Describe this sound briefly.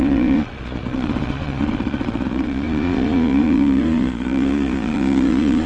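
KTM 300 EXC TPI two-stroke enduro motorcycle engine being ridden.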